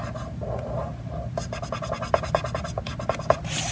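Felt-tip marker scratching on paper as a small shape is coloured in, with a quick run of short strokes from about one and a half seconds in. Near the end there is a short swish as the paper is shifted.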